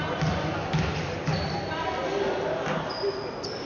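A basketball being bounced on a wooden court floor in a steady dribble, about two bounces a second, then one more bounce near the three-second mark, as a player dribbles at the free-throw line.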